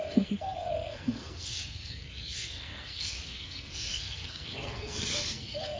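Doves cooing: a couple of short, low coos near the start and a few more near the end, over faint outdoor background.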